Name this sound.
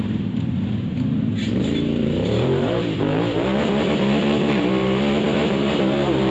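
UTV engine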